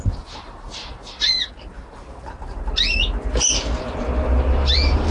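Young budgerigars giving short, scratchy chirps and squawks: one about one and a half seconds in, then a quicker run of several calls in the second half. A low rumble builds in the background over the second half.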